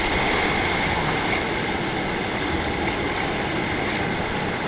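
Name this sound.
river rapids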